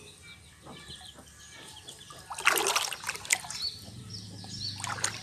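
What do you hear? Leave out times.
Hand scoop net swept through shallow pond water, with a few splashes and trickles.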